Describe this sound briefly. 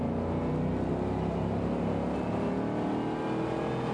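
1989 Pontiac Firebird Trans Am engine heard from inside the car while it is driven hard on a race circuit. The engine note climbs and falls back again and again as the car accelerates and slows for corners, loud throughout.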